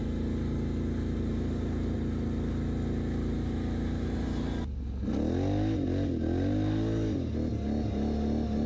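Can-Am ATV engine running at a steady pitch under throttle, then about four and a half seconds in dropping briefly before revving up and down several times and settling back to a steady run.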